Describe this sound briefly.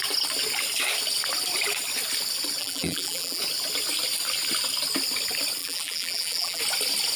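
Muddy pond water sloshing and trickling around a man wading waist-deep, feeling for fish by hand and with a dip net. A few sharper splashes or knocks stand out.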